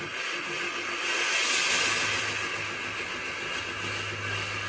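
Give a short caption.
Steam generator iron hissing out bursts of steam from a 50-50 water and white vinegar mix, pressed through to blast limescale out of the soleplate.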